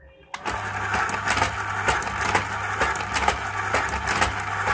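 ZCUT-2 automatic tape dispenser starting up about half a second in and running, its motor humming steadily under repeated sharp clicks as it feeds and cuts pieces of tape and sets them onto its turning carousel.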